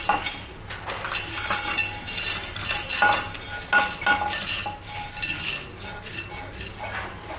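Roasted whole spices (cardamom pods, peppercorns, cinnamon bark) scraped out of a pan with a silicone spatula and tipped into a stainless-steel mixer-grinder jar: scraping and a scatter of small, irregular clinks and rattles against metal.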